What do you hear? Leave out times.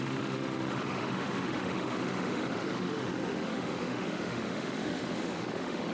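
A BMW M car running at a steady speed, its engine and road noise making a steady rumble with no revving.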